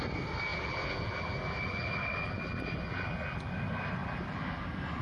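An A-10 Thunderbolt II's twin TF34 turbofan engines heard in flight at a distance: a steady rushing roar with a high jet whine over it that swells about one and a half seconds in and then eases.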